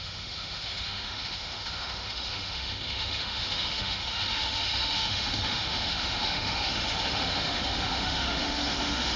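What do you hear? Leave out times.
Railway ballast regulator's diesel engine running as the machine approaches, getting steadily louder.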